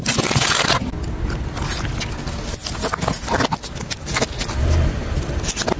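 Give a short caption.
Car tyre rolling over fruit and small plastic slime pots on asphalt and crushing them: a run of crunches, cracks and crackles, with squelching as the pots burst.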